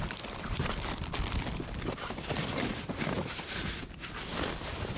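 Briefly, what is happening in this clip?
Plastic trash bags and cardboard boxes rustling and shifting as a gloved hand rummages through a full dumpster: a continuous rustle broken by many small irregular knocks.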